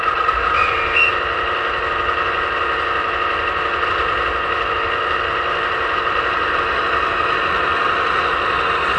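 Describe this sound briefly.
OO-gauge model diesel multiple unit running: a steady engine-like hum with several held tones.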